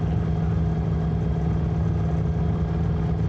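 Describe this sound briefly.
A boat engine runs at a steady speed with an even, unchanging drone.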